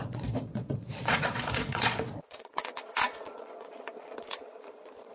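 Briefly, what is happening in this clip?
Small plastic toy-truck wheel hubs and rubber tyres being handled and taken apart: scattered sharp clicks and taps as the pieces are gripped and set down on a hard bench.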